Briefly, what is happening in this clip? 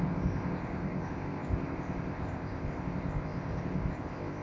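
Very Large Array radio telescope antenna's drive machinery humming steadily as the dish slowly slews to lock onto its next target, a low even drone with a few higher steady tones above it.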